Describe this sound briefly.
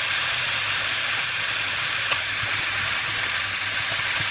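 Swiss chard leaves sizzling as they sauté in oil in a frying pan, with a few sharp clicks from a wooden spatula stirring them.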